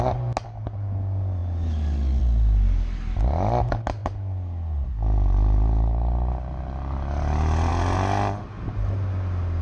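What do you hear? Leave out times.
Ford Focus RS's 2.3-litre turbocharged four-cylinder exhaust, heard close to the tailpipes while driving, its note rising under acceleration and dropping off between gears again and again, with a few sharp cracks.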